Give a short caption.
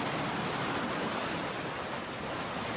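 Sea surf.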